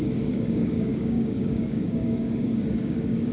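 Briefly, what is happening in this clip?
Steady drone of a jet airliner's engines and air system heard inside the passenger cabin on the ground, with a constant low hum of two tones.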